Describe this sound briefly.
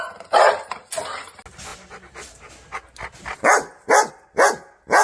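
Rottweilers barking.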